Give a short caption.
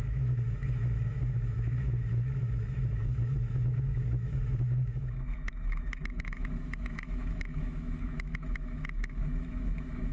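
Mountain bike wheels ploughing through deep floodwater, with continuous splashing and churning. The sound is picked up close by a camera mounted on the handlebars.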